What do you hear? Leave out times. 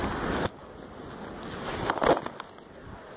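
Wind rushing over a phone's microphone, mixed with scuffing on loose gravel, as someone scrambles up a steep slope.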